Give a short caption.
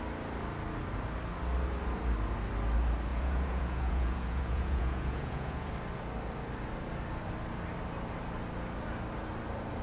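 City street traffic: cars running past steadily.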